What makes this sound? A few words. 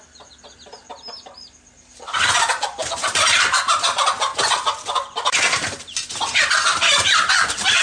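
hen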